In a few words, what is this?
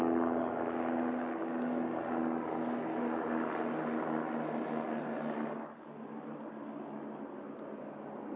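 engine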